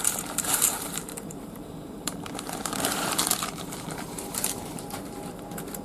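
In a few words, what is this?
cat eating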